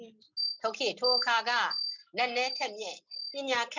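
A person speaking in Burmese in short phrases with brief pauses, over a thin, steady high-pitched tone that comes and goes in the background.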